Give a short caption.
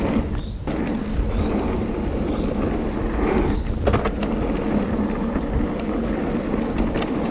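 Mountain bike ridden over a dirt trail: tyre rumble and rattling knocks from the bike over a steady hum, with scattered clicks.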